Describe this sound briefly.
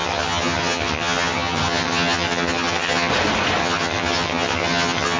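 Steady rain falling, an even hiss of drops with a few sharper single drop hits standing out now and then.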